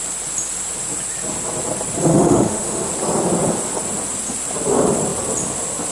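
A steady, high-pitched chorus of crickets, with three short, louder low sounds breaking in about two, three and four and a half seconds in.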